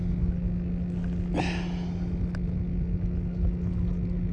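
Wind buffeting the microphone over a steady low electric hum from the boat, with a brief rushing noise about one and a half seconds in and a single click a second later.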